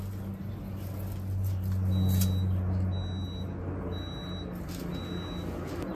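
A vehicle engine running with a low hum that swells and then fades, while four short high beeps sound about a second apart.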